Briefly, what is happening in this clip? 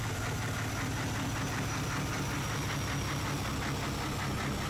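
Scania 143M 420's 14-litre V8 diesel engine idling with a deep, steady note.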